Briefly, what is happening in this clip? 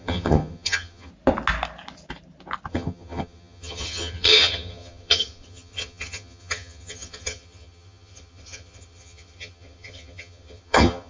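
Slime mixed with kinetic sand being stirred and folded with a plastic spatula in a bowl: irregular sticky pops, squelches and crunches, with the spatula now and then knocking against the bowl.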